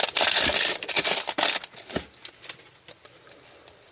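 Foil wrapper of an Upper Deck Extended Series hockey card pack being torn open and crinkled by hand, with loud rustling for about the first two seconds. Then come a few soft clicks as the cards are slid out, and it goes quiet.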